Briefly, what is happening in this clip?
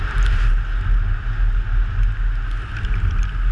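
Rally car driving at speed on a special stage: steady engine and road noise under a heavy, gusting low rumble of wind on the microphone.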